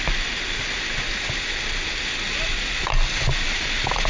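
Waterfall rushing in a steady hiss. A few short, sharp knocks or splashes come near the end, the loudest a little after two and a half seconds in.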